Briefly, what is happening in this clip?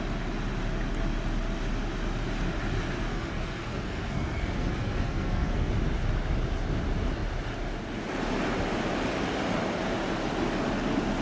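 Water rushing in the bow wave and wake of a passing Ro-Ro passenger ferry, with wind buffeting the microphone and a low hum underneath.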